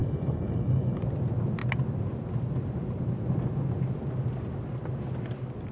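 A car's engine and road noise heard from inside the cabin while driving slowly: a steady low hum. A couple of faint clicks come about one and a half seconds in.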